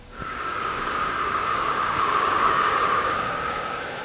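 A person's long, slow breath out, starting suddenly, swelling and then fading over about three and a half seconds.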